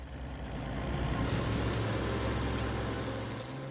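Engine of a heavy tracked self-propelled gun running, a steady low hum under a rushing noise that swells over the first second or so and eases off near the end.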